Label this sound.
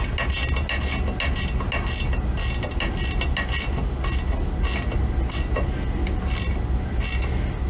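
metal nuts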